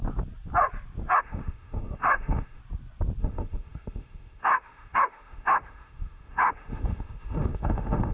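Beauceron barking at a helper holding a bite sleeve in protection training: seven loud barks in two bursts, three in the first two and a half seconds and four more from about four and a half seconds in.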